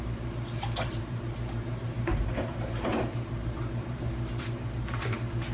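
A few light knocks and handling sounds around a plastic tub of dye water, with faint watery sounds, over a steady low electrical hum. The loudest knocks come in the middle, about a second apart.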